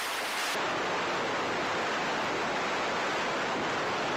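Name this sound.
wind noise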